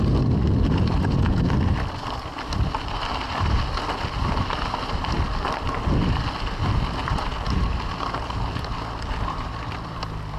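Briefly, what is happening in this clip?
Mountain bike rolling over a gravel road, its tyres crunching and the frame rattling with many small knocks. Wind buffets the rider's camera microphone.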